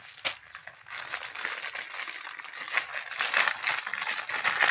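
Clear plastic wrapping crinkling and rustling as hands work it open around a bundle of mugs, with a sharp click about half a second in. The crinkling grows louder toward the end.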